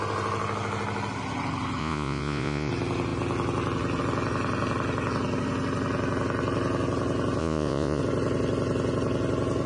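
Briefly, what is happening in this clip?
Ford Mustang GT's 5.0-litre V8 starting by remote after sitting a few days.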